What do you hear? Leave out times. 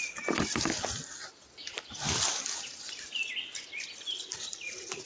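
Dry fallen leaves and grass crackling and rustling as a hand reaches in and pulls an orange-cap bolete out of the leaf litter.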